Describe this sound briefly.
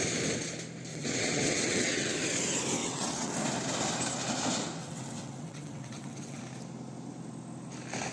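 Backhoe loader's diesel engine running steadily, with scattered knocks and clatter as it tears down a timber-and-tin-roofed house.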